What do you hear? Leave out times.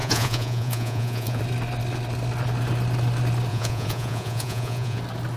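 Electric garage door opener raising a panelled sectional garage door.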